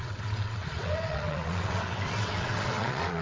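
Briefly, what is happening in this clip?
Demolition derby cars' engines running loudly, several at once, with revving as they manoeuvre on the dirt, and a few shouts above them.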